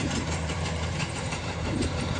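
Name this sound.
combine harvester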